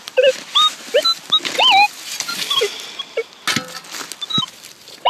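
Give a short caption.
A dog whining in many short, high whines that rise and fall, with a few knocks and scrapes of a shovel digging into forest soil.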